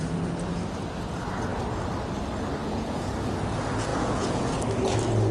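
City street traffic: motor vehicle engines running and passing, a steady low hum under road noise. It grows loudest about five seconds in, as one vehicle comes closest.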